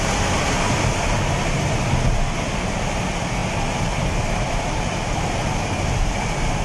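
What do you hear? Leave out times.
Road noise heard inside a moving car's cabin.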